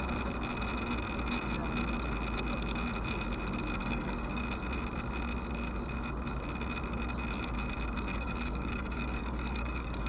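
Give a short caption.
Steady road and engine noise heard from inside a moving car's cabin, with no change over the whole stretch.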